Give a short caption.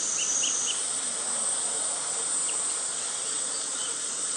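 Insects calling steadily in a high, continuous buzz that rises and falls slightly in strength, over a steady outdoor background hiss.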